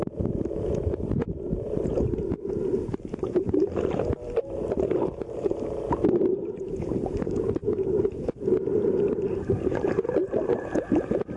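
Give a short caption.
Underwater water noise heard through the camera.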